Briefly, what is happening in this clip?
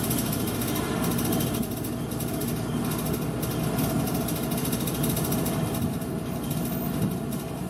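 City route bus's engine running as the bus drives, heard from inside the bus, its pitch drifting slowly up and down with speed. A few short clicks sound over it.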